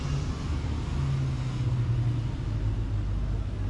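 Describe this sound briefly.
Street traffic: motor vehicles running and passing.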